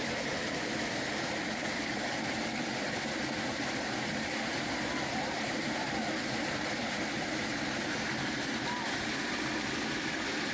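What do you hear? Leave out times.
Steady rushing of a shallow stream, an even wash of water noise that holds the same level throughout.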